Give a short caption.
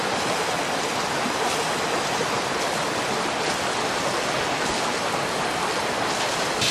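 Steady rush of water with no rhythm.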